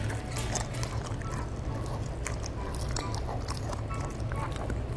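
German Shepherd chewing cold food. It is faint, with scattered small clicks over a low steady hum.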